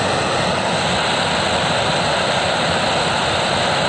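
Gas blowtorch burning with a steady, loud rushing hiss as its flame heats a small steel bolt.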